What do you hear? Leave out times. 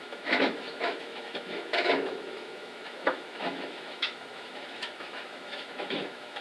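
Irregular clicks, taps and scrapes of a heater core housing being worked loose by hand from the firewall of a 1970 Chevrolet C10 pickup, its mounting nut taken off and the box rubbing against the firewall.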